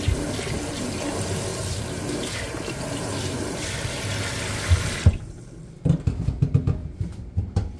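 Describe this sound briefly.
Fingertips tapping and scratching on wooden cabinet doors.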